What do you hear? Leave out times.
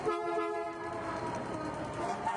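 Fire engine air horn sounding.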